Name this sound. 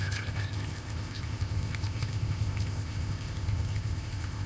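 pouring coolant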